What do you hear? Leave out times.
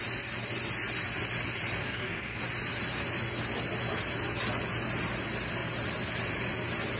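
Baby bok choy sizzling in a hot enamelled cast-iron skillet while it is tossed with metal tongs, a steady frying hiss.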